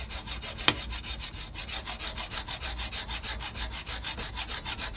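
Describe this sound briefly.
A hacksaw cuts the corner of a small DC-DC converter's casing in a vise with fast, even strokes.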